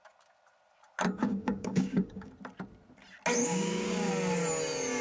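Knocks and clatter of a wood block being set against the saw fence, then a miter saw switched on about three and a half seconds in, its motor whining steadily as the blade comes down into a mulberry block.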